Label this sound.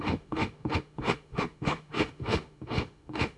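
marker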